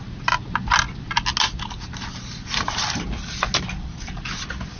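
A DVD disc and its case being handled: several sharp clicks and taps, the loudest about one and a half seconds in, then a brief rustle and two light clicks as the case is closed.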